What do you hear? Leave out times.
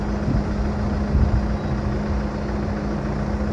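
A motor vehicle's engine running with a steady hum.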